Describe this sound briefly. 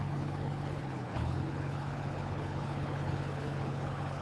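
Heavy vehicle engines running hard under load while pulling against each other.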